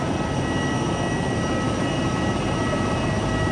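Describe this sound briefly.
Jet airliner noise on an airport apron: a loud, steady roar with a high, even whine running over it.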